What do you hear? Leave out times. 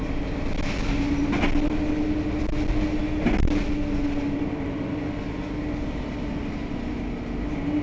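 Mercedes-Benz Citaro city bus standing at a stop with its diesel running at idle: a low rumble under a steady, slightly wavering whine. A few short knocks and clatters come through.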